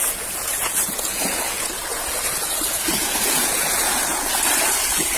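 Small waves of Issyk-Kul lapping over the rocks and pebbles of a stony shore: a steady wash of water with little irregular splashes, and a low rumble near the end.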